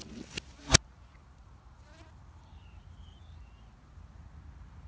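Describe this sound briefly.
A single sharp snap of a Hoyt Pro Defiant compound bow being shot at an impala, just after two faint ticks, over a faint insect buzz.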